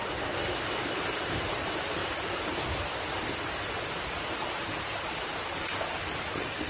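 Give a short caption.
Forest stream running over rocks, a steady rushing hiss.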